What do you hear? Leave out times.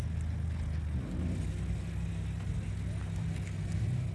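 Car engine running steadily with a deep low rumble.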